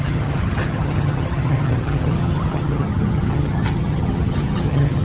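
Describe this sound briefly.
Steady low rumble of a moving vehicle.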